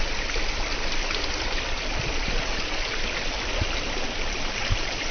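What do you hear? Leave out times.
Mountain river rushing steadily over rocks: an even, unbroken hiss of flowing water.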